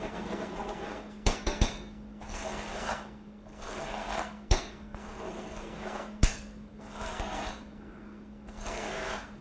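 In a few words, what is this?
strike-off bar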